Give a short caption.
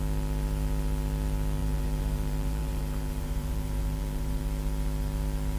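Steady electrical mains hum: a low buzz made of several evenly spaced steady tones, with nothing else in it.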